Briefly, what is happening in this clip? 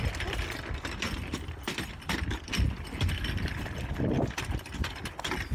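Walking footsteps on concrete and gravel, with knocks and rubbing from a hand-held phone's microphone over a low rumble.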